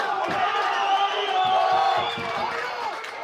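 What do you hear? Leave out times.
Several men shouting and cheering together in celebration of a goal, overlapping voices with long drawn-out yells.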